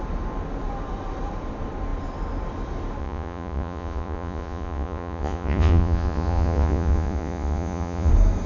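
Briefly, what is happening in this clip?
Inside the cab of a JR 415-series electric multiple unit drawing to a stop at a platform: a steady electrical hum.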